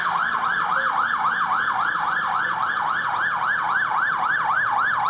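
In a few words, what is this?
fire truck siren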